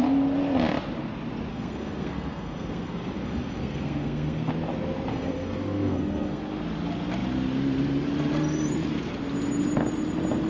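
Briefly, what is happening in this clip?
Road traffic.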